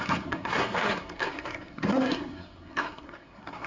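Hot Wheels blister-pack cards, cardboard backing with plastic bubbles, being handled and shuffled by hand: a string of crinkles and taps, with a louder knock about two seconds in.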